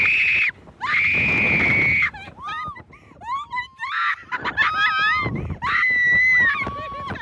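Two women screaming on a reverse-bungee slingshot ride just after launch: two long, high held screams, then shorter wavering yelps and screams mixed with laughter. Wind rushes across the microphone beneath the voices.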